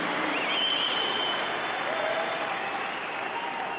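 A large congregation applauding in a big hall, with a few voices in the crowd rising above the clapping. The applause slowly dies away.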